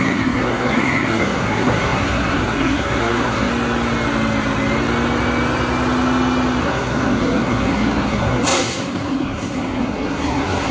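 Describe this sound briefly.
Mack garbage truck with a Curotto Can arm working the carts: the diesel engine revs up and down in steps to drive the hydraulics as the arm lifts a cart overhead and dumps it, with a couple of short air-brake hisses.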